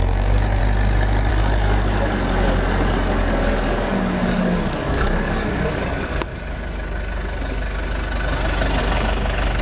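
Diesel engine of a backhoe loader running at a steady idle, a low even hum, with voices over it.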